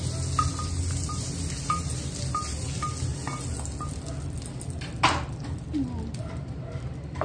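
A wooden spatula scraping fried sausage slices out of a small non-stick frying pan into a pot of spaghetti sauce, with a faint sizzle that dies away halfway through. Then stirring in the sauce, with sharp knocks of spatula or pan about five seconds in and near the end.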